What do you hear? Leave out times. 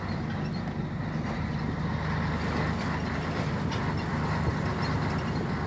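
Truck's diesel engine running steadily, heard from inside the cab.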